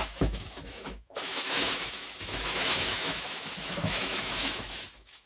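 Packaging and clothing rustling while the mixed-clothing box is unpacked and the first item is pulled out: a few soft bumps, then about three and a half seconds of loud, even rustling.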